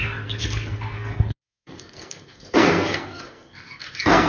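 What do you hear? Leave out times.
Small pet parrots chirping in their cages.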